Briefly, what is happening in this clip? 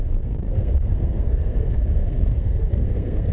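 Loud, steady wind rush buffeting the microphone, with low road rumble, from a camera travelling fast downhill behind a longboarder on asphalt.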